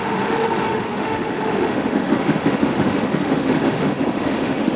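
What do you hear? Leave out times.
CSX freight train led by GE AC6000CW diesel locomotives approaching and passing.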